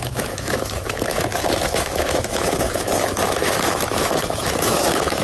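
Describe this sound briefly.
Old newspaper being unwrapped and crumpled by hand: continuous rustling and crinkling of paper.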